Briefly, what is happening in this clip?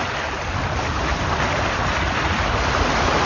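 Steady rush of water along the hull of a sailing yacht under way, with wind buffeting the microphone.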